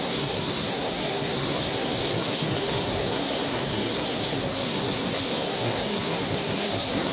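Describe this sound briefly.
The Rhine Falls: a large waterfall's steady, unbroken rush of falling water, heard close to the falls.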